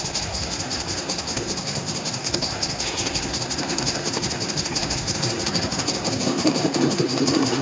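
Accucraft Gauge 1 live-steam Southern Pacific F4 2-10-2 locomotive running, its exhaust making a fast, even chuff within a steady steam hiss, with wheels rolling and clicking over the rails. A short wheel squeal comes about six and a half seconds in.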